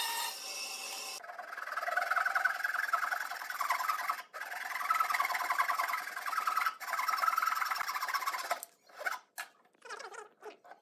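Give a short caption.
A band saw running briefly as it finishes a cut.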